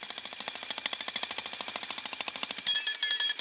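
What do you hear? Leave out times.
Bosch 60-pound electric jackhammer breaking up a concrete slab. It runs as a rapid, steady stream of blows in several long bursts, with short pauses between them.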